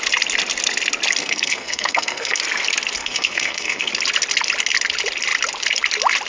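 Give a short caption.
Steady trickle of running water, a fine crackling hiss.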